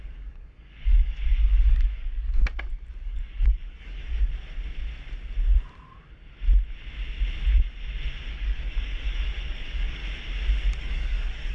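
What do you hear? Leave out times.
Downhill mountain bike descending a dirt and gravel trail: wind buffeting the helmet-mounted microphone, the tyres hissing over loose gravel and the bike rattling, with several sharp knocks over bumps.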